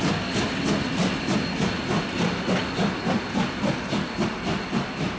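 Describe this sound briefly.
Two-cylinder steam locomotive 01 202 pulling its passenger train away, a rhythm of sharp beats and wheel clacks over a steady hiss and rumble.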